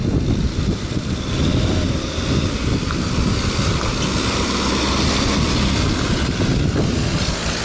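Ford Ranger double-cab pickup driving slowly over a rocky 4x4 trail, its engine running steadily under a gusty rumble of wind on the microphone.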